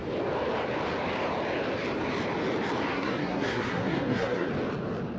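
F-35 fighter jet taking off under the power of its single Pratt & Whitney F135 turbofan: a loud, steady rushing noise that eases slightly near the end as the jet lifts off and climbs away.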